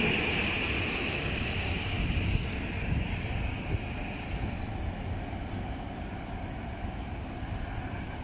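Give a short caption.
Passenger train coaches rumbling and clattering past on the rails, with a steady high-pitched tone over the noise.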